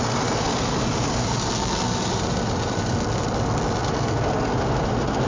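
A steady, fairly quiet hiss with a faint low hum underneath.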